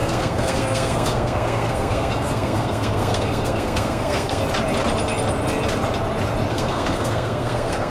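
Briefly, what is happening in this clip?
City bus cabin while the bus is driving: steady engine hum and road noise, with scattered small clicks and rattles from the bus's fittings.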